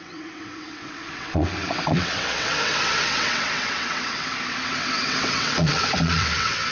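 A car passing close across the junction, its tyre and engine noise swelling and then fading. Four dull knocks sound over it, two about one and a half seconds in and two about six seconds in.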